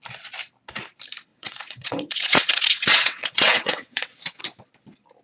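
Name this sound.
card pack wrapper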